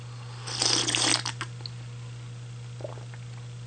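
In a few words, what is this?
sipping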